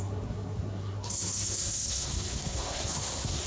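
Water and trapped air hissing out of the Force 1800 electric pressure washer's spray lance with the trigger held and the motor off, bleeding the air out of the line before start-up. The steady spray hiss starts about half a second in.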